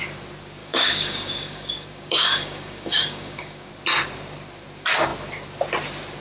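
About five soft slaps and swishes of hands and clothing as a person signs, each starting sharply and fading within half a second, in an otherwise quiet room.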